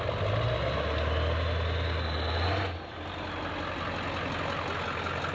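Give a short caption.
Lifted Ford Super Duty pickup's 7.3L Power Stroke diesel engine running as the truck drives slowly, its low note swelling and easing with the throttle.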